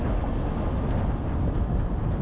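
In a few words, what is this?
car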